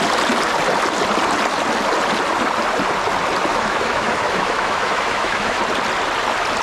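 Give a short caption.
A large rocky stream rushing over rocks: a steady, loud wash of running water.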